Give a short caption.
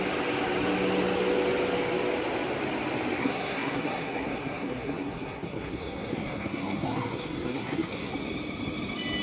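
South Western Railway electric multiple unit running along the platform.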